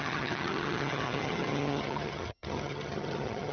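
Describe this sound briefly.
City street traffic: buses and cars running past with a steady engine drone.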